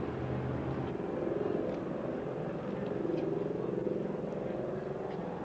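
Outdoor crowd and street noise, with a steady low engine hum that drops away about a second in.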